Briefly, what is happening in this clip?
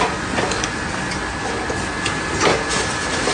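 A portable gas camping stove being handled by a small monkey on a wooden table: scattered light clicks and taps.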